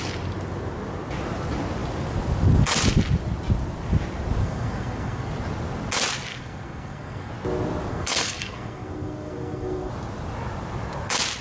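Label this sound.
air rifle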